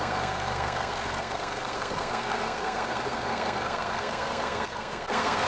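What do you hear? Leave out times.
Peugeot 207's replacement petrol twin-cam four-cylinder engine idling steadily, which the mechanic calls excellent.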